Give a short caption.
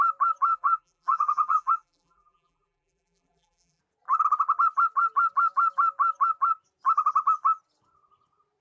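Zebra dove (perkutut) cooing, presented as a female calling for a male.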